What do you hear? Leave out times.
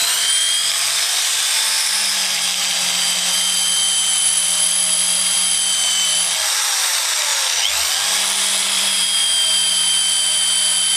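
Electric hand drill boring into a broken motorcycle brake-disc bolt, its steel bit cutting into the snapped bolt stub in the disc.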